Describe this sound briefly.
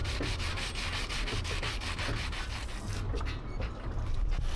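Wet-and-dry sandpaper (280 grit) on a hand sanding block rubbing down a fibreglass gelcoat filler repair.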